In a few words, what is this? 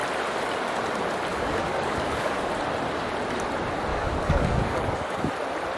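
ocean waves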